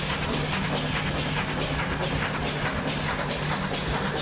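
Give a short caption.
Small steam tank locomotive working a train, its exhaust chuffing in a quick, even beat over a steady hiss of steam, growing louder as it draws near.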